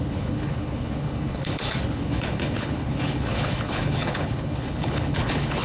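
Smartphone being handled close to its microphone: scattered light clicks and taps, with a few sharper clicks about one and a half seconds in, over a low steady hum.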